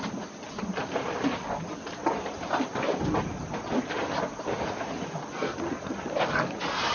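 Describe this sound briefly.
Asian elephants' trunks rummaging through plastic baskets of bananas and sugarcane: irregular rustling, clattering and crunching of the food against the basket.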